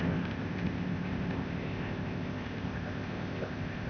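Steady engine and road noise of a moving vehicle heard from inside its cabin, a low, even drone.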